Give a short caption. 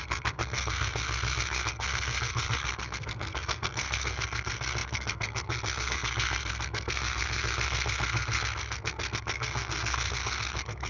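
Small wooden fishing boat's engine running steadily with a fast, even chatter.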